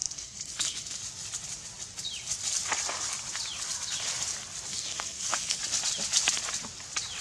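Dry leaf litter crackling and rustling under a monkey's feet as it walks, over a steady high hiss. A bird's short, high, falling chirp repeats every second or two.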